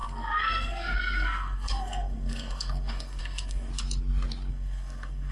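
Computer keyboard typing: irregular quick key clicks over a steady low electrical hum. About half a second in, a brief high-pitched voice is heard in the background.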